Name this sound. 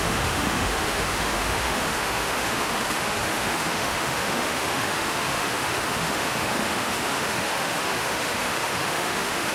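thunderstorm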